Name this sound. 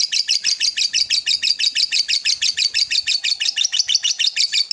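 lovebird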